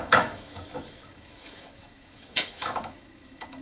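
Metal clacks of Knipex-style adjustable pliers on a nut clamped in a bench vise as the jaws are set and regripped: two sharp clacks at the start, a few lighter ticks, then another sharp clack about two and a half seconds in.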